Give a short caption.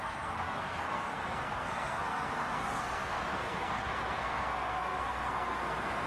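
Steady rumble of vehicle engines and road traffic, with faint tones drifting slowly in pitch.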